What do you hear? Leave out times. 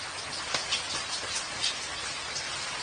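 Steady rain falling on a wet, puddled hard surface: a continuous hiss with many close individual drops ticking and splashing.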